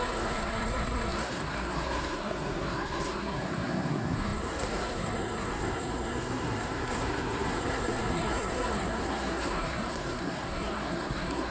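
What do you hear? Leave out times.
Electric RC motor glider in flight, heard from its onboard camera: a steady rush of air with several steady tones and a high whine that drifts up and down in pitch.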